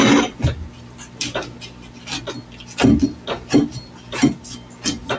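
Paper liner crinkling as it is peeled off a steamed cake, in a short burst at the start. It is followed by a scattered series of soft taps and knocks from handling it on a wooden table.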